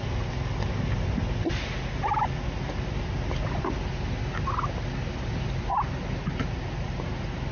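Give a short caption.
White domestic turkeys giving short calls at irregular intervals, about eight in all.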